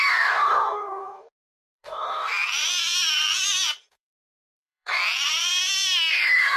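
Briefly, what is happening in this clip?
Domestic cat yowling.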